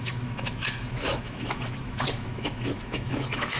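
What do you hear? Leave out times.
Close-miked eating sounds: biting and chewing butter-sauced boiled seafood.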